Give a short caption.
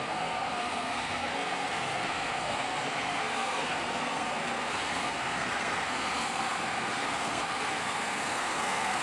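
LNER A4 three-cylinder 4-6-2 steam locomotive 60007 'Sir Nigel Gresley' and its coaches passing through at speed as a steady noise.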